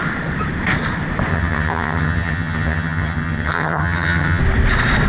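Wind on the microphone and water rushing past a sailboat under sail. About three and a half seconds in, the low wind rumble suddenly grows louder, with a brief sharp sound as it begins.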